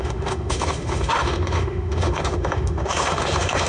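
Cardstock paper reels being handled and pressed together on a wooden dowel: a scatter of small paper clicks, taps and scrapes, busier about three seconds in.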